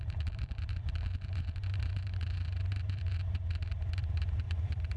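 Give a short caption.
Polaris 570 EPS ATV's single-cylinder engine running steadily as the quad rides a gravel trail, a dense low rumble with scattered knocks and rattles from the rough ground.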